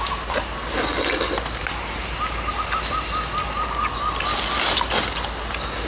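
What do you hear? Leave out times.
People eating juicy watermelon: a few short wet bites and slurps. Under them, a bird trills steadily in the surrounding woods.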